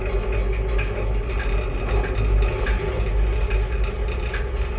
guide wires of the small pedestrian suspension bridge near the park
Calgary, AB, Canada